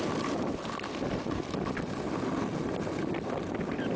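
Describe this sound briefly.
Wind rushing over the microphone of a camera carried downhill, with the steady hiss and scrape of sliding over hard-packed snow.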